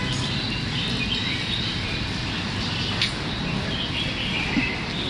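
Many small birds chirping together in the street trees over steady low background noise, with one sharp click about three seconds in.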